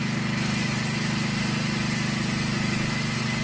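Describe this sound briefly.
Motor-driven, mincer-type screw grinding mill running steadily under load as it grinds fried peanuts and chillies into pecel sauce paste: a steady machine drone with a thin whine above it.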